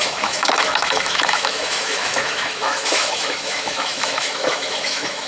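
A quick cluster of clicks and knocks about a second in, as the fallen camera is handled and set back up, then low steady background noise.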